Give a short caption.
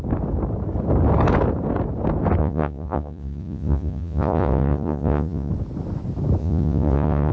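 Strong gusty wind buffeting a smartphone's microphone.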